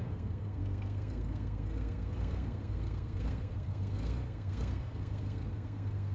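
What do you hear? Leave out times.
An engine idling steadily with a low, even hum.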